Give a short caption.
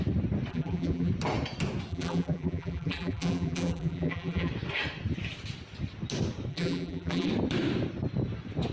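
Hammer striking a steel pipe at a bench: a dozen or so sharp, irregular metal knocks, mixed with the clatter of the pipe and tools being handled.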